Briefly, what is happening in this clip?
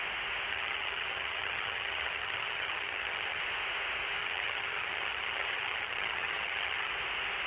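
Steady hiss of a cockpit radio and intercom audio channel between transmissions, with a faint steady hum underneath.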